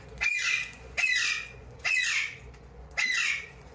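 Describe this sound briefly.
Alexandrine parakeets calling.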